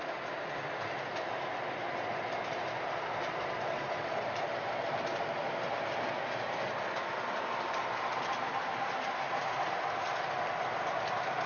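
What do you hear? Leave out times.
O gauge model train running on its track: a steady rolling rumble of wheels and motor.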